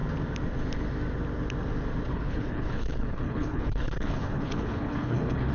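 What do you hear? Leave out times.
Mercedes-Benz Citaro city bus standing at a stop with its engine idling, over street noise.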